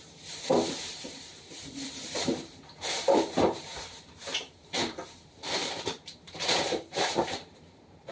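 Kitchen clatter of food containers and jars being handled and set down: a string of sharp knocks and clacks with rustling between, thinning out near the end.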